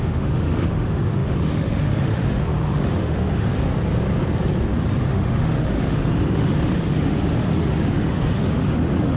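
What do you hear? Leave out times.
Dirt bike engines running together in a group ride: a loud, steady wall of engine noise with pitches rising and falling as the bikes rev.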